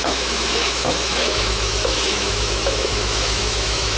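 Onion, cauliflower, bacon and sausage sizzling in grease in a cast-iron Dutch oven while a wooden spoon stirs them. A few short sharp clicks come at uneven intervals, and a low hum pulses on and off from about one and a half seconds in.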